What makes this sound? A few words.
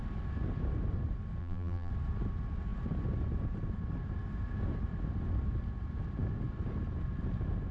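bicycle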